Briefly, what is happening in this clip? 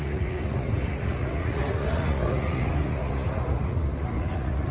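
Engines of dirt-track race cars running hard as a field of cars laps the oval.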